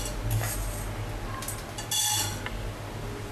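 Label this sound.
spoon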